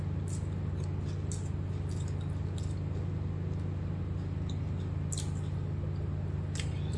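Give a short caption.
Close-miked eating sounds: sparse sharp mouth clicks from chewing and fingertips scraping biryani rice off a stainless-steel plate, over a steady low hum.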